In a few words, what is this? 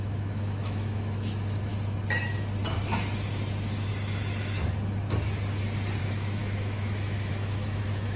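espresso machine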